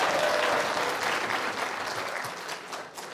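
Studio audience applauding, dying down near the end as someone starts to speak.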